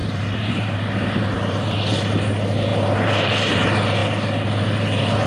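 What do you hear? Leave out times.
Caterpillar Challenger 95E track tractor working a 45-foot Case IH 330 Tru-Tandem Turbo vertical tillage tool: a steady low engine drone under the rushing, rattling noise of the tillage gangs, growing louder as the rig comes close.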